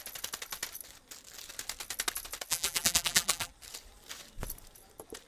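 Dry Maggi instant noodle blocks crackling and crunching inside their plastic packets as a wooden rolling pin is pressed and rolled over them, a rapid run of sharp cracks. One louder knock about four seconds in.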